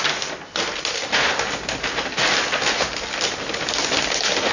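Wrapping paper rustling and crinkling as it is handled and pressed over gift boxes: a continuous rustle with many small crackles.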